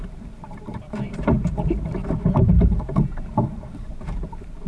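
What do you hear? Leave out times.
Water slapping against a small boat's hull as it rocks at sea, with irregular knocks and thumps.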